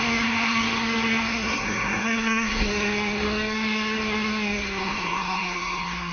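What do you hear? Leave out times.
Ski-Doo snowmobile engine running at steady high revs under load, uphill through snow, with a steady hiss from the track and the wind.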